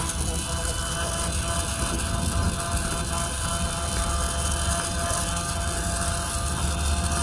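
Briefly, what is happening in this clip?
Battery-powered toy iron's small motor buzzing steadily while it is pushed over cloth.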